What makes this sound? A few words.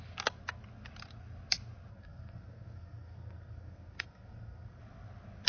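air rifle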